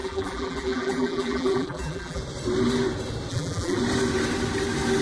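Steam locomotive's chime whistle blowing several notes together: a long blast, a short one about two seconds in, then another long blast, over a steady hiss.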